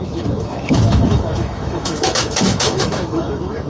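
Idling city bus at a stop while a passenger boards: a heavy thump about a second in, then a quick run of clicks and knocks, over a low steady rumble and faint voices.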